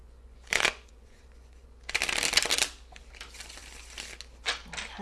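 A deck of tarot cards being shuffled by hand: a short burst of card noise about half a second in, then a longer shuffle lasting under a second around two seconds in.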